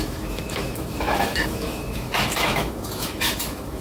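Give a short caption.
Metal chopsticks clinking and scraping against a soup bowl.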